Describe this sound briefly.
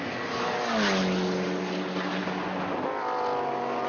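GT race car engines at high revs as cars pass one after another, with gear changes and the pitch dropping sharply as each car goes by, several times.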